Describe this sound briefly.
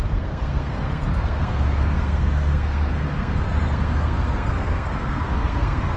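Steady road traffic on a busy multi-lane city street: cars passing with engines running.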